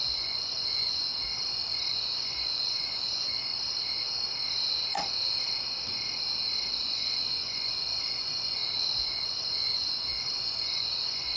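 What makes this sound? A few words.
cricket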